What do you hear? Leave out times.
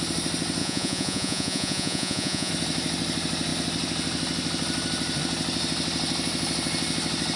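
Vertical band sawmill running steadily, its blade sawing lengthwise through a squared mahogany branch being fed past it, with a constant low hum under a high hiss.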